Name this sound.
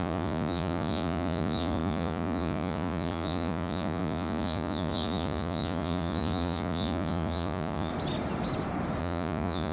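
birds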